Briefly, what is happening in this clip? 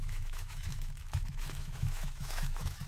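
Plastic bubble wrap crinkling and rustling as a small die-cast toy car is unwrapped by hand.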